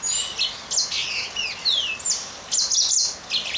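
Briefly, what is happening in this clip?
Female yellow-fronted canary (Serinus mozambicus) calling in bouts of high chirps and whistles.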